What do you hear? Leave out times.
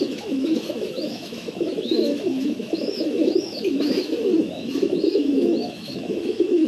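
Pigeons cooing continuously, many overlapping voices, with high bird chirps above them.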